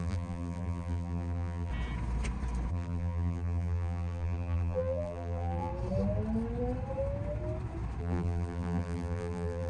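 JR West 207 series 1000-subseries electric train pulling away from a station: over a steady low rumble, the traction motors and inverter start to whine about halfway through, several tones rising together in pitch as the train gathers speed, then settling into a steadier tone near the end.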